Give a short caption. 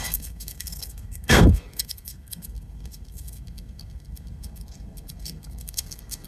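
Light clicks and clinks of a metal watch case and link bracelet being handled.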